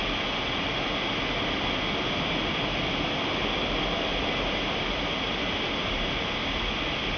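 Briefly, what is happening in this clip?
Automatic car wash gantry running alongside the car, a steady rushing noise without let-up, heard muffled through the closed car's cabin.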